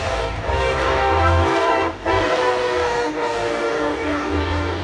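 Amtrak Pacific Surfliner train passing close and sounding its multi-chime air horn as a chord, in blasts with a short break about two seconds in.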